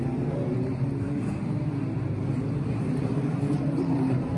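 Engines of several banger-racing cars running hard together as the pack races past, their pitches wavering up and down, over a steady rush of noise.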